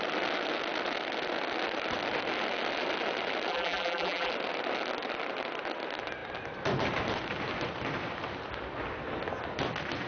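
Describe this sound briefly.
Aerial fireworks display: a dense, continuous run of crackling and popping shell bursts.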